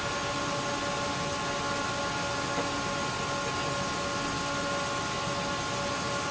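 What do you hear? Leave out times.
Steady cockpit noise of a KC-135 Stratotanker: an even rush of air with several constant whining tones, unchanging throughout.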